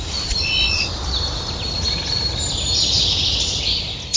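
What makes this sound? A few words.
bird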